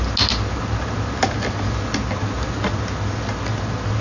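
Small sharp clicks and taps of objects being handled close to the microphone: a loud close pair about half a second in, then a few faint scattered ticks, over a low steady hum.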